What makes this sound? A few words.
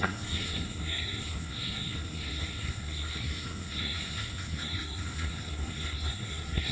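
insects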